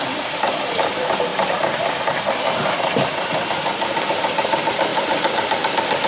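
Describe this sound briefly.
DOLL toy steam engine with an electric-heated boiler running.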